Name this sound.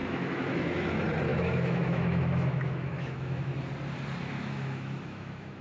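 vehicle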